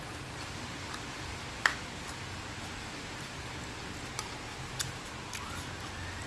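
Fried rice cooking in a nonstick frying pan: a steady sizzling hiss over a low hum, with a few sharp clicks. The loudest click comes about one and a half seconds in, and another near the end as a spatula stirs the rice.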